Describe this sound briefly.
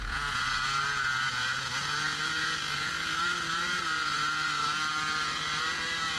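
Enduro dirt bike engine running under changing throttle on a trail, its pitch wavering up and down.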